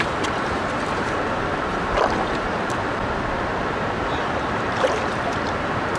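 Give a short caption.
Soft sloshing and splashing of shallow creek water as a person wades through it.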